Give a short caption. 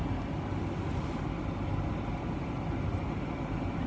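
Vehicle engine idling, a steady low hum, heard from inside the cab.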